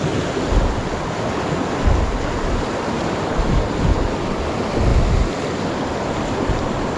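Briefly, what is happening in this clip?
A creek in spring flood rushing and churning over logs and rocks: a steady, loud wash of fast water.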